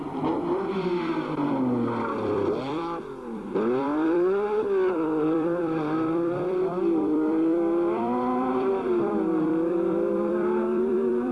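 Rally car engine revving hard at speed, its pitch repeatedly climbing and falling through the gears, with a sudden jump in loudness about three and a half seconds in.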